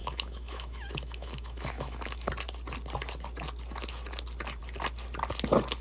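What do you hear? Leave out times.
Boston Terrier mother licking and mouthing her newborn puppy: irregular small clicks and smacks.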